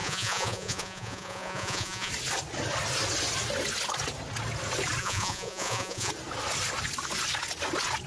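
Hands sloshing and squeezing a wet clump of sand and dirt in a basin of muddy water: continuous splashing and trickling with wet squelches, easing a little near the end.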